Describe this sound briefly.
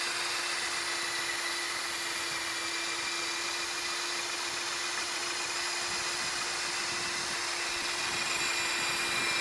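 Diamond core drill motor running steadily with a constant whine, its bit boring out a chimney flue to a wider diameter.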